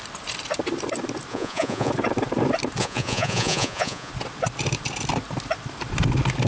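Metal parts of a microscope stand being handled and fitted together: irregular light clicks, taps and scrapes of metal on metal.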